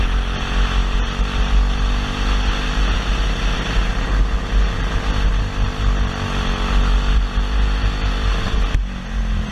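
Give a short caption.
Briggs & Stratton LO206 single-cylinder four-stroke kart engine at racing speed, heard from on board.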